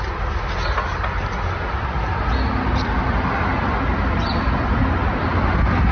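Steady low background rumble and hiss, with a few faint paper rustles and light taps as the pages of a picture book are turned, and a soft thump near the end.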